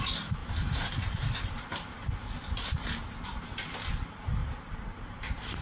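Cardboard and plastic packaging being handled: irregular rustling with light taps and knocks, and one sharp click near the end.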